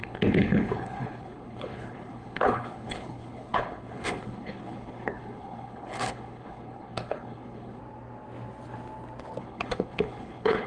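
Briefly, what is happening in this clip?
A spatula knocking and scraping against a glass mixing bowl, and the bowl set down and handled on a stone counter, while cake batter is scraped out into pans.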